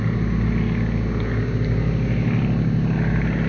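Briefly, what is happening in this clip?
A steady low engine hum whose pitch shifts slowly up and down.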